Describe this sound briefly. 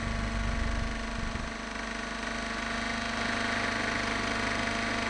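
X-Cell 60 radio-controlled helicopter's nitro glow engine and rotor drivetrain running steadily in flight, recorded from on board the helicopter, with a whine of several fixed tones.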